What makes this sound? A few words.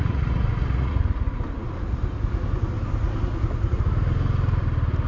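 motorcycle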